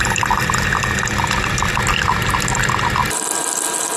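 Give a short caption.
Keurig K-Mini single-serve brewer dispensing coffee in a thin stream into a mug: a steady trickle and splashing of liquid filling the cup.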